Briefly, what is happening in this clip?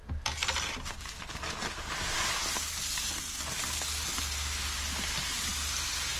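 Crushed malt poured from a bag into mash water in a stainless steel malt pipe.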